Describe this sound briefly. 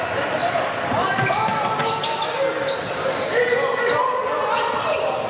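Basketball game sound in a gym: a ball bouncing on the hardwood court amid overlapping voices of players and onlookers calling out, echoing in the hall.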